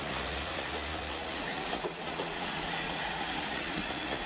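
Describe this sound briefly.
JR Kyushu KiHa 47 diesel railcars running past at low speed, their diesel engines running and wheels clattering over rail joints.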